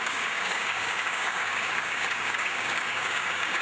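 An audience in a hall applauding: many people clapping steadily and densely.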